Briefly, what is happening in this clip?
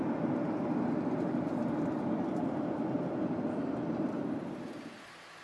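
Airliner cabin noise in flight.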